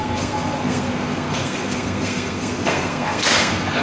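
Restaurant room noise with a faint steady hum, and a short sudden noise about three and a half seconds in.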